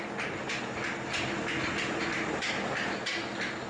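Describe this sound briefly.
Belt-driven flour mill (chakki) running, with a fast, even mechanical clatter over a steady machine hum.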